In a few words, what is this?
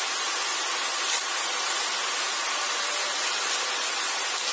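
background noise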